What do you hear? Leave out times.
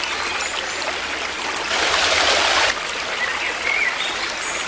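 Steady rushing of a mountain creek.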